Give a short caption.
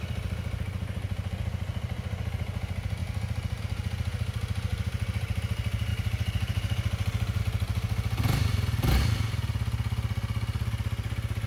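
Honda Rebel 300's single-cylinder engine idling steadily.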